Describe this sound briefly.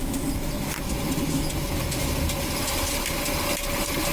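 Fire engine running, heard from inside the cab while it drives and turns. There is a steady engine hum with a constant whine.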